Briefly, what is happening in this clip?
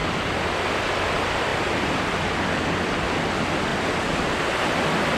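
Sea surf breaking on a beach, mixed with wind buffeting the microphone.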